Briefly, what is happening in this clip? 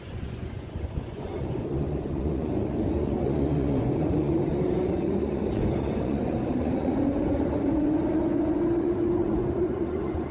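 Ezh-3 metro train pulling out of a station.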